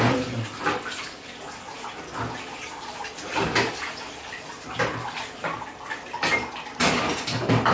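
Thick groundnut soup boiling hard in a pot, its froth bubbling and popping in irregular bursts.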